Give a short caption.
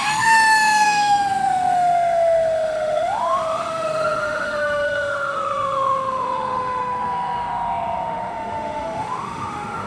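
Fire engine responding with its siren on: a wail that climbs quickly and falls slowly, over and over.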